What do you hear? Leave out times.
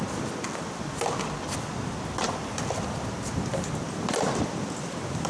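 Soft tennis rubber ball being struck by rackets and bouncing on the court.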